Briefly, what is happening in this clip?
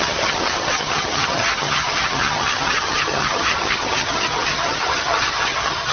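Pressure washer spraying a steady hiss of water onto a car's dirt-caked paint.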